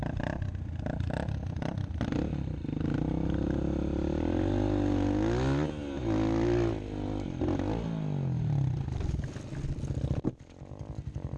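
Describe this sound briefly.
Honda CRF150F dirt bike's four-stroke single-cylinder engine revving up and down over and over as it is ridden over rough grass, with clattering knocks from the bike bouncing.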